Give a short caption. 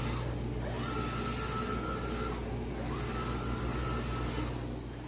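Mimaki JFX200-2513 UV flatbed printer printing on glass: the print-head carriage sweeps back and forth, its motor whine rising, holding and falling with each pass, about four passes, over a steady hum from the machine.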